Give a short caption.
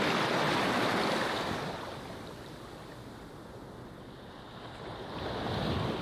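Ocean surf.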